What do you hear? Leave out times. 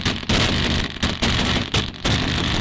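Dirt drag-racing motorcycle engine running loud and steady, the recording cutting out in brief gaps many times.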